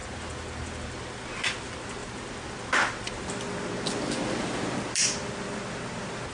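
A few sharp clicks, then a cigarette lighter struck about five seconds in as a cigarette is lit.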